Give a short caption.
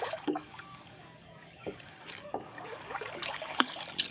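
Paddle strokes in the water beside a wooden dugout canoe.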